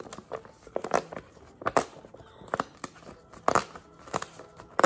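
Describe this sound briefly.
Paper tearing.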